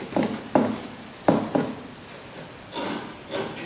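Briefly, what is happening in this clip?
Putty knife mixing two-part epoxy fairing compound on a board: irregular knocks and scrapes as the blade strikes and drags across the board, about a dozen of them.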